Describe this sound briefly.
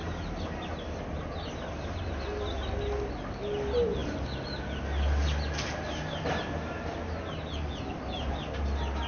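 Domestic chickens clucking in short runs of notes, with a steady scatter of high chirps and peeps from the flock. A low rumble comes and goes a few times.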